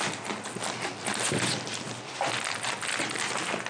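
Crinkling and rustling of plastic-wrapped garment packs and a cardboard box being handled and opened, in irregular bursts, with a louder knock about one and a half seconds in.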